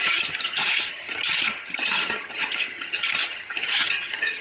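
Cut okra pieces being tossed and rubbed by hand with dry batter mix and spice powder in a stainless steel bowl: repeated rustling, scraping strokes, one or two a second, with light clicks of the pieces against the steel.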